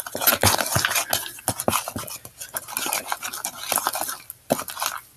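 Fingers squishing and kneading sticky shaving-cream slime in a plastic tub, making a quick, irregular run of wet clicks and pops.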